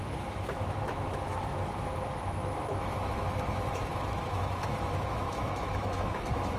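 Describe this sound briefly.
Syil X5 CNC milling machine running with a steady low mechanical hum and rumble.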